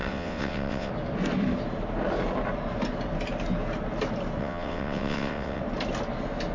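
Small handling noises from an MR16 LED bulb and a wire test lead: a sharp click just after the start, then a few fainter clicks and taps, over a steady background hum.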